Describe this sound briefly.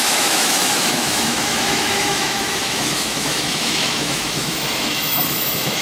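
A JR Freight EF210 electric locomotive hauling a long container freight train passes through a station at speed.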